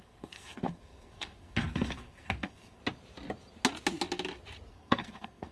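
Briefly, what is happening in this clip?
Irregular knocks, clinks and scrapes as an emptied plastic gear-oil bottle is handled and set down on a tiled floor.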